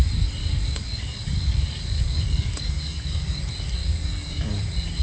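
Insect chorus of crickets trilling steadily in several high, even tones, over a low rumble, with a couple of faint clicks.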